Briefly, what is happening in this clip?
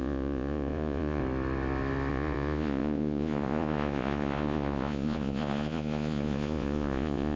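Motorcycle engine with a modified loud exhaust, running under way. The note rises and falls with the throttle and steps down with a few gear changes.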